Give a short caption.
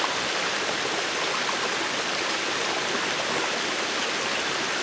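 Tropical forest ambience: a steady high insect buzz.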